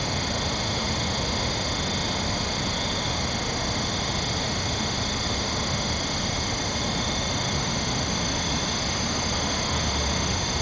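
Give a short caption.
Night chorus of crickets and katydids: steady shrill trilling at several pitches at once, holding an even level.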